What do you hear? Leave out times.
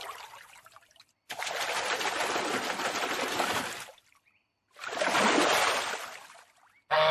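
A run of separate animal recordings.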